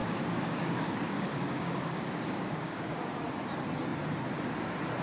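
Steady city street ambience: a continuous, even traffic hum.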